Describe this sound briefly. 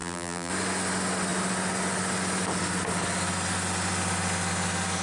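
The 49-horsepower Yanmar engine of a Cooks AC-36 band sawmill runs steadily while the band blade saws through a log. The engine note shifts slightly a few times as the load changes.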